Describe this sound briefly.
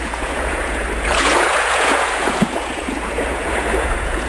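Ocean surf.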